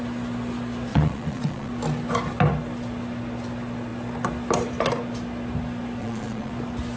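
Wooden cutting board knocking and clattering against a countertop as it is lifted and set back down: a few sharp knocks about one to two and a half seconds in, the loudest at three, and another cluster about four and a half seconds in. A steady low hum runs underneath.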